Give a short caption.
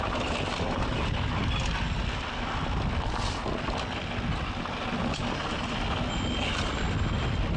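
Wind buffeting the microphone over the rumble of an electric mountain bike's tyres rolling along a dirt trail, with scattered clicks and knocks as the bike goes over bumps.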